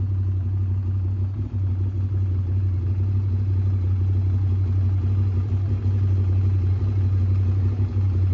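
A motorcycle engine idling steadily, an even low hum with no revving, which cuts off abruptly near the end.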